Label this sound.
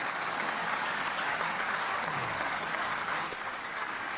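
applause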